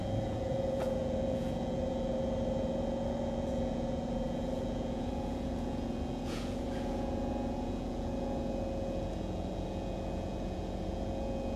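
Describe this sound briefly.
Cabin of a Kawasaki C151 MRT train: a steady rumble under steady electrical whines.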